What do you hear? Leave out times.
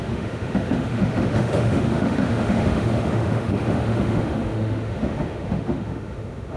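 Electric commuter train passing close by: wheels clicking over the rail joints over a steady low running hum.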